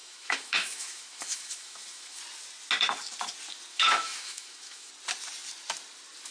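Gloved hands pressing and handling soft bread dough on a plastic board: a few scattered short slaps, taps and rustles with quiet between them, the loudest about three and a half seconds in. A faint steady hum comes in near the end.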